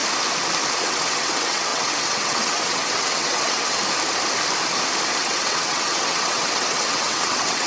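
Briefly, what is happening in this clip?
Steady rush of stream water spilling over a low weir, an even hiss with no change in level.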